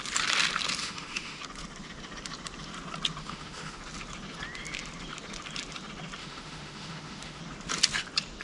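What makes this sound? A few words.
rustling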